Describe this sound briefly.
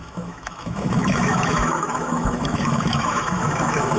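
Scuba breathing through a demand regulator underwater.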